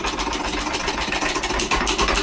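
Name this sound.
can crusher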